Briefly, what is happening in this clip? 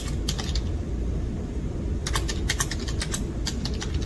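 Typing on a computer keyboard.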